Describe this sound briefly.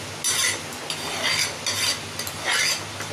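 Dry-roasted dal being scraped and poured out of a metal kadai: irregular scraping and clinking strokes of metal on the pan.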